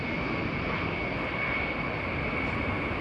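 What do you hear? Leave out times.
B-52H Stratofortress bomber's eight turbofan engines as it flies low overhead.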